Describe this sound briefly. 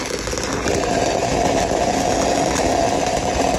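Stick-welding arc of a 3/32-inch E6010 electrode at about 70 amps running a root pass in a pipe joint.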